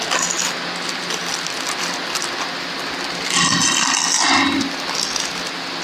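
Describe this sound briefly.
Plastic biscuit-pack wrapper crinkling and rustling as it is pulled open by hand, in scattered short bursts.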